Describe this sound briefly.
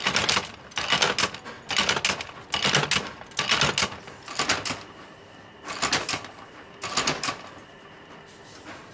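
A workshop press cutting coiled steel wire into individual rings for chain links.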